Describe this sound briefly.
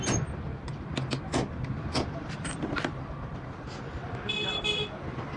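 Hammer tapping on a car alternator's stator and housing.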